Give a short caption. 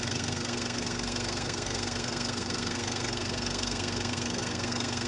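Cine film projector running steadily: a constant mechanical rattle with a steady hum that stays the same throughout.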